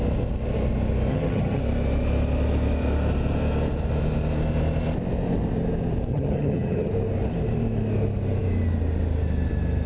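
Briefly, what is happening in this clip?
Suzuki V-Strom V-twin motorcycle engine pulling the bike along a winding road, its note rising and falling as the rider rolls the throttle on and off through the corners.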